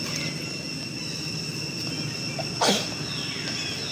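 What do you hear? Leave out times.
Outdoor ambience: a steady high-pitched insect drone over a low rumble.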